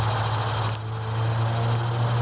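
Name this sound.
cicada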